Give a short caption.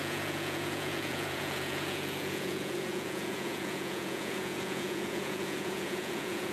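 Homemade jet boat's engine running steadily at speed, with the rush of the water jet and wake under it.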